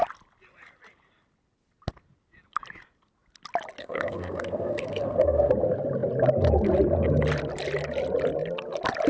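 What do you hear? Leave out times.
Pool water sloshing, gurgling and splashing around a waterproof camera as it moves under and above the surface, heard muffled and coming in irregular bursts with a few brief drop-outs to silence.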